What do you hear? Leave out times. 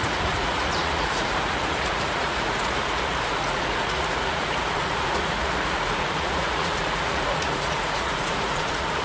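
A steady hiss of outdoor background noise.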